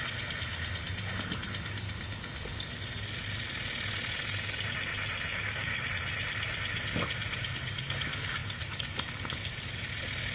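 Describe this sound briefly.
Impact lawn sprinkler running: the rapid ticking of its swinging arm striking the water jet, over the hiss of the spray.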